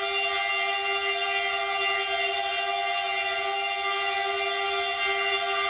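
Siemens EuroRunner diesel locomotive's horn sounding one long, unbroken multi-tone blast, with the low rumble of the approaching locomotive underneath.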